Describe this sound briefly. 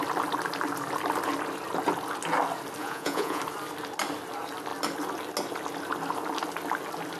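Egg-and-potato curry bubbling and crackling at a simmer in a kadai, over a faint steady hum.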